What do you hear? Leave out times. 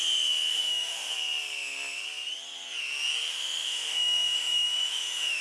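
Corded electric angle grinder with a cutting disc slicing down the side of a punching bag: a loud, high whine that dips and wavers as the disc bites into the cover and filling.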